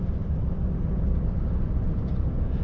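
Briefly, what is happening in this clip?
Volvo FH540 truck's six-cylinder diesel running steadily under way, a constant low drone of engine and road noise, with a few short hisses scattered through it.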